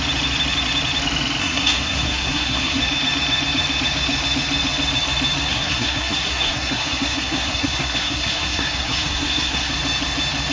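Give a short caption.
VzBoT 330 3D printer running a print: a steady whir of its fans and CPAP cooling blower with a low hum underneath, and a thin high whine that breaks off and shifts briefly a few times as the toolhead moves.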